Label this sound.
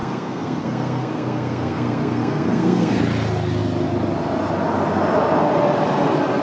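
traffic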